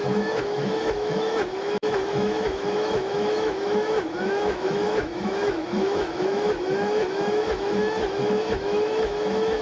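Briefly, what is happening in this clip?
Vitamix Professional Series blender running up to high speed and crushing ice as the plunger pushes the ice down onto the blades.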